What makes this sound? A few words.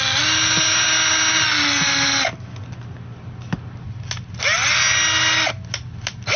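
cordless drill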